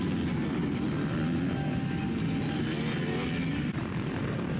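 Several motocross bike engines running hard as the bikes pass close by, their pitches rising and falling over one another as the riders work the throttle.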